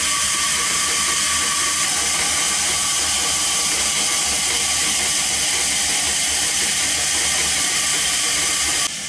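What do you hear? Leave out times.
A steady, even hiss, like rushing water or air, with a faint high tone in it.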